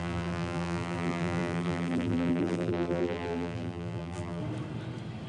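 A vehicle engine accelerating, its pitch climbing for about two seconds before it fades away, over a steady low engine rumble.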